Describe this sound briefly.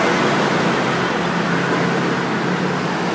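Steady hum of road traffic noise.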